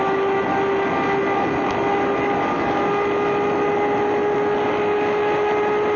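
Turismo Carretera Torino race car's straight-six engine running flat out at high, steady revs, heard from inside the cockpit over wind and road noise. Near the end the engine note breaks off briefly and comes back slightly lower.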